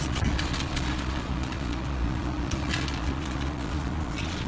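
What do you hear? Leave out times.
A small blade cutting and tearing open a felt fabric plant pouch around a root ball, heard as faint scrapes and scattered clicks.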